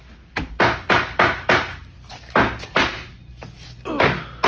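Footsteps of hard-soled shoes on a bare hard floor, about ten sharp steps in short runs with pauses, echoing in an empty room.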